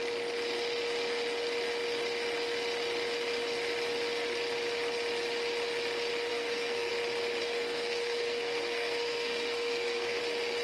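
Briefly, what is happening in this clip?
Intorex CI 1500 hydraulic copy lathe running steadily as it turns a wooden baseball bat blank, a loud even hum with one strong steady tone over a noisy cutting hiss.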